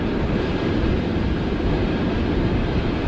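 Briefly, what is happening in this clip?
DC electric suburban train running at speed, heard from inside the carriage: a steady rumble of wheels on rail with occasional clicks over rail joints.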